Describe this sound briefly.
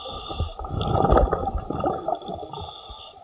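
Scuba diver breathing through a regulator underwater, close to the camera.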